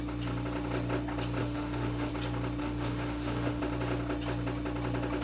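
Spatula stirring and scraping a thickening condensed-milk cream in a small glass bowl, a soft uneven run of small ticks over a steady low hum.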